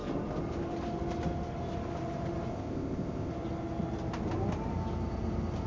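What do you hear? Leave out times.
Inside a Scania double-decker city bus under way.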